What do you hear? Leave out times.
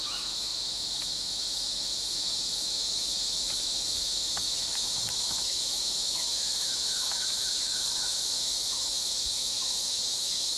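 Steady high-pitched drone of insects.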